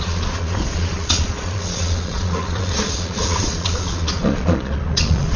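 Close-up eating sounds: chewing on a shrimp and peeling its shell by hand, with scattered small clicks and crackles, over a steady low hum.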